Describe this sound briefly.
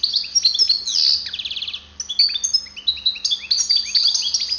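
Caged European goldfinch singing.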